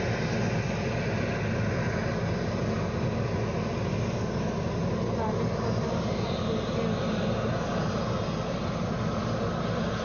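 Steady low engine rumble from the airport apron, where an aircraft is under tow, heard muffled through terminal window glass.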